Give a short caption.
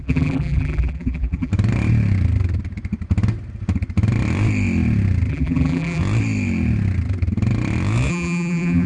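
Yamaha TT-R125's single-cylinder four-stroke engine revved repeatedly through its stock exhaust, in quick throttle blips that rise and fall.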